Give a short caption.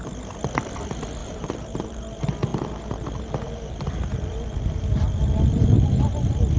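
A pony cantering on a sand arena, its hoofbeats heard over the chatter of spectators, with a faint steady high-pitched tone underneath.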